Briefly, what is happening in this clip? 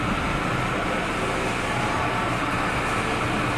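An R179 subway train stopped at the platform, its on-board equipment giving a steady hum and whir.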